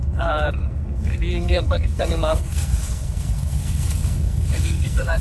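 Steady low rumble of a coach bus driving at speed on a highway, heard inside the passenger cabin.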